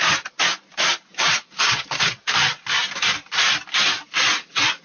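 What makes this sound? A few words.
scraping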